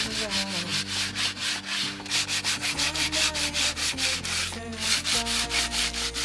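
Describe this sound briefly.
Hand sanding of a wooden bench's slats with a folded sheet of sandpaper.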